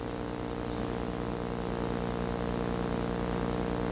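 A steady low hum with several even tones, holding at one level and not changing.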